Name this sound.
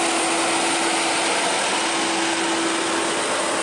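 truck engine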